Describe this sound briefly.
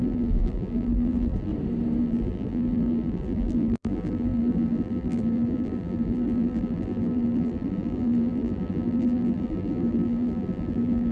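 Airbus A320neo's Pratt & Whitney PW1100G geared turbofans and airframe heard inside the cabin during taxi.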